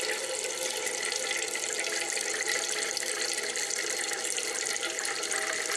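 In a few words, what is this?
falling water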